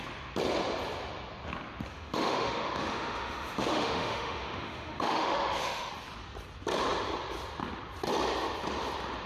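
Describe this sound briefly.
Tennis ball being hit with a racket and bouncing during groundstroke practice.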